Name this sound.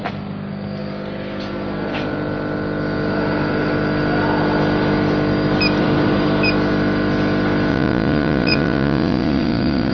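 laser cutter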